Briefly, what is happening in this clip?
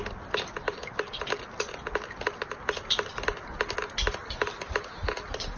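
Water dripping and trickling down a metal link rain chain.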